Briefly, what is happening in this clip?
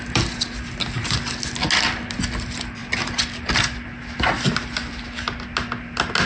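Scattered small clicks and taps from handling an Alienware m17 R4 laptop's internals with tweezers and fingers: cables, tape and ribbon-cable connectors on the motherboard.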